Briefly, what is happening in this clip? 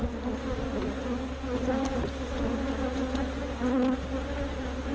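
Honeybees buzzing around opened hives, a dense steady hum of many wingbeats with individual bees swelling louder as they fly close past. Scattered clunks of wooden hive boxes and frames being handled sound through it.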